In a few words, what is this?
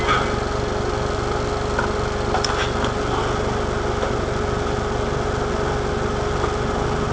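beep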